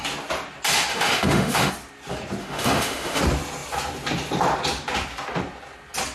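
Handling noise while a desktop USB-C charger's power cord is plugged in: a sharp click about half a second in, then irregular knocks and rustling, with a low thump a little past halfway.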